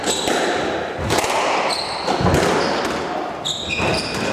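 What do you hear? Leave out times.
Squash rally: the ball is struck by rackets and smacks off the court walls in quick, uneven knocks. Shoes squeak sharply on the wooden floor, and there are a few deeper thuds from footwork in the later part.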